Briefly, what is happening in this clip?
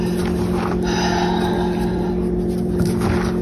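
A steady low hum runs under faint rustling of chicken strips being tossed by hand in a bowl of seasoned breading mix.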